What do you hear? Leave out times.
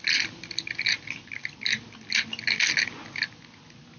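Plastic 3x3 Rubik's cube being turned fast in a speed solve: rapid clicking and clacking of the layers in quick runs.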